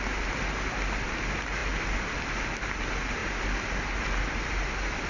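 Heavy rain pouring down steadily, an even hiss, with a low rumble underneath.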